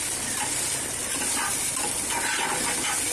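Maggi noodles sizzling as they fry in a stainless steel pan, with a spoon stirring and scraping them against the pan in a few soft strokes.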